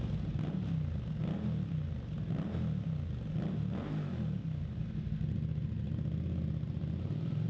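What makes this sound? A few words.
motorcycle exhaust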